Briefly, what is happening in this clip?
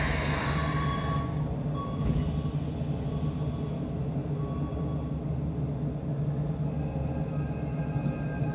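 Keikyu New 1000 series train standing at the platform, heard from inside the cab: a steady low hum from the train's equipment.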